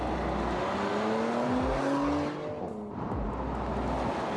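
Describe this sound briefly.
Porsche Macan Turbo's 2.9-litre twin-turbo V6 running hard at speed with road and tyre noise.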